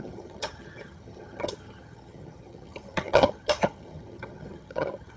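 Light, scattered clicks and rustles of scrapbook paper sheets being handled and shifted, with a short flurry of them from about three seconds in.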